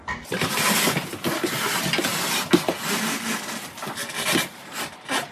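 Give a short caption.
A quartz countertop slab being shifted into place on wooden base cabinets: scraping and rubbing with a few knocks.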